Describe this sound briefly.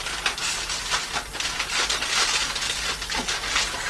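Crumpled aluminium foil crinkling and rustling as a hand handles it.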